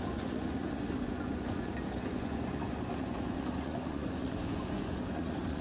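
Tuna longline fishing boat's engine running steadily, a constant low drone.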